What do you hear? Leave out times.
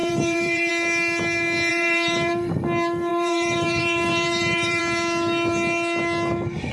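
Train horn sounding two long blasts on one steady note, with a short break between them, over the clatter and rumble of the moving train's wheels on the rails.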